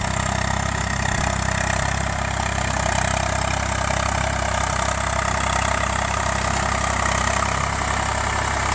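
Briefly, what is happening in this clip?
Eicher 485 tractor's three-cylinder diesel engine running steadily under load while pulling a rotavator through a flooded paddy field to puddle the mud.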